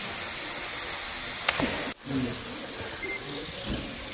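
Steady background hiss of room noise in a large hall, with a single sharp click near the middle and a sudden brief dropout just after it.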